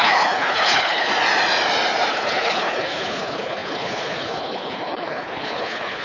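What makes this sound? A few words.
model jet engine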